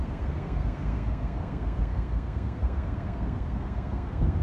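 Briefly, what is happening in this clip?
Steady low rumble of city background noise, road traffic among it.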